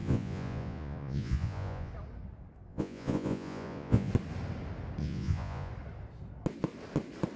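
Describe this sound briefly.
Fireworks display: aerial shells bursting in quick succession with sharp bangs and crackling.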